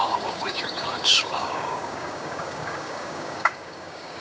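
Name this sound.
turkey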